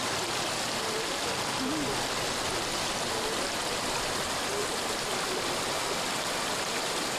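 Steady rush of white water on a river.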